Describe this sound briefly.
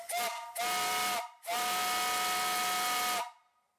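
Antique brass steam whistle on a fire-tube boiler under pressure, blown loud: three short toots.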